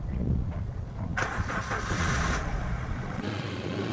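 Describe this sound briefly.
A car door shuts with a knock.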